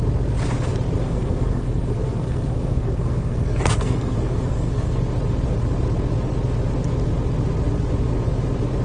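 Steady low rumble of a car, heard from inside the cabin, with a faint tick about half a second in and another about three and a half seconds in.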